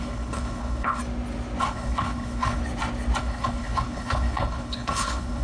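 Chef's knife chopping fresh red Thai chilis on a wooden cutting board: a run of quick knife strikes, about four a second, starting about a second in, the first the loudest.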